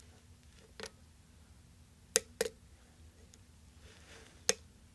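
Short, sharp metallic clicks of a hook pick working the pin stack of a weathered five-pin Schlage pin-tumbler cylinder held under a top-of-keyway tensioner. There are four clicks: one about a second in, two close together midway, and one near the end.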